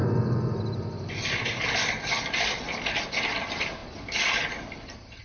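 A gong hit dying away, followed by a run of short, irregular rattling clicks, the loudest near the end. It then drops to near silence.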